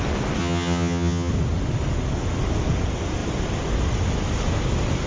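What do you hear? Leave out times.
Ocean surf breaking and washing over shoreline rocks right at the water's edge: a loud, continuous rush of water that swells and eases as the waves come in.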